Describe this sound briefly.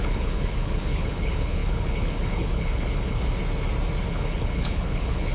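Steady low drone of running ship's engine-room machinery, with a few sharp metallic clinks from a ring spanner on the bolts of an electric pump motor's end cover.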